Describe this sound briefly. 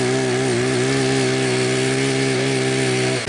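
Ching Yee CY50 mini power tiller's 48.6 cc engine running at high speed as its rotary tilling blades loosen hard soil.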